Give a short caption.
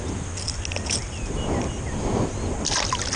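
Metal forceps and a hard plastic lure clicking as the treble hook is worked out of a perch's mouth.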